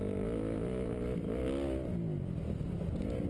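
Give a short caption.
Honda CRF450 four-stroke single-cylinder motocross engine heard from the rider's helmet, ridden hard on a dirt track. The engine note rises and falls again and again as the throttle opens and closes through gear changes and corners.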